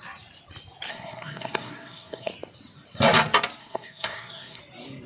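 Stainless-steel water pot set down on the steel lid of a biryani pot, weighting the lid for dum cooking. It makes a short clatter of metal on metal about three seconds in, with a few lighter clicks before and after.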